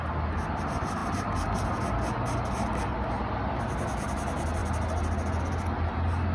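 HB graphite pencil scratching on paper in a run of short, quick strokes as eyelashes are drawn in. A low steady hum lies underneath.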